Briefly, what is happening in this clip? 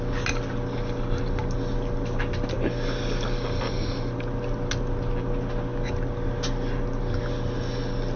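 A person chewing soft, saucy stuffed cabbage close to the microphone, with wet mouth sounds and now and then a sharp click of chopsticks against a glass bowl, over a steady low hum.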